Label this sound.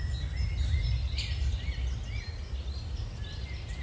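bird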